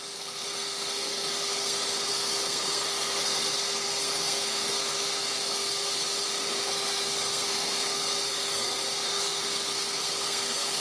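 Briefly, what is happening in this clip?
Delta wood lathe running steadily with a constant motor hum.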